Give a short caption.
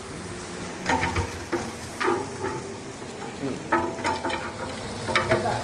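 Long metal paddle scraping and stirring in a large biryani deksha, turning raw mutton into frying onions and masala over a steady sizzle of hot oil.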